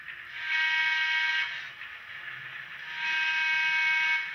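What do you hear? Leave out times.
Sound-decoder horn of a Bachmann Spectrum On30 model trolley played through its small onboard speaker: a blast just ending as it starts.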